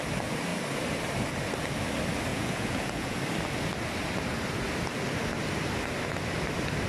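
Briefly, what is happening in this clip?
A river in flood after heavy rain, its muddy water rushing over rapids and rock shelves in a steady, dense rushing noise.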